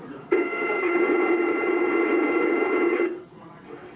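Scanner radio keying up about half a second in: a loud, steady, noisy transmission with several held high tones, lasting nearly three seconds before it cuts off suddenly.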